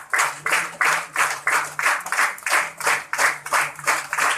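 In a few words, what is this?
crowd clapping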